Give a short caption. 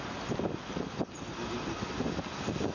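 Street traffic and road noise heard from an open pedicab on the move, with a car passing and wind and handling noise on the microphone.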